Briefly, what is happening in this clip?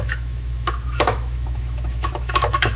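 Hand screwdriver turning out screws from the plastic bottom of a Sony XDR-F1 HD radio: irregular small clicks and ticks of the tool.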